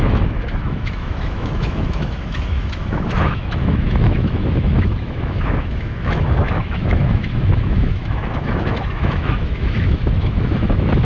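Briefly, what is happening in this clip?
Wind buffeting the microphone of a camera riding on a moving bicycle: a steady low rumble.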